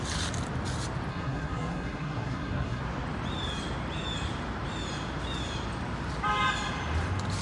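Steady city traffic rumble. A bird chirps four times in the middle, and a car horn gives a short toot near the end.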